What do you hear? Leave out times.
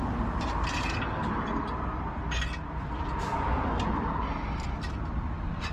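Steel recovery chain clinking and rattling in short, irregular clicks as it is fed around a lorry's rear axle. A steady low engine rumble runs underneath.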